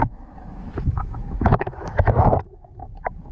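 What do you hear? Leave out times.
Water churning and bubbling around a spearfisher's underwater camera as he dives and surfaces, with many sharp knocks and clicks.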